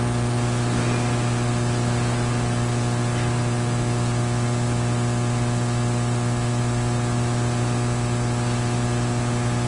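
Steady low electrical mains hum with several overtones over a light hiss, unchanging throughout.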